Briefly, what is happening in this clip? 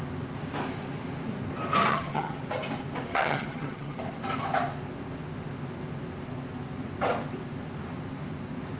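Kitchen handling noises: a few short knocks and clatters.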